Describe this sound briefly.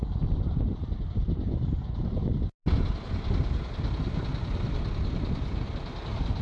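Road traffic on a bridge, with wind buffeting the microphone as a heavy low rumble.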